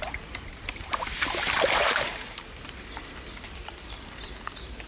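Water splashing and swishing for about a second, starting about one and a half seconds in, as a small perch is let go from a landing net at the lake edge. Faint scattered ticks around it.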